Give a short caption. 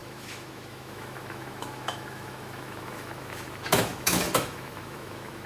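Kitchen stovetop sound of fish boiling in sauce in a pan on a gas stove: a steady low hum with faint bubbling crackle.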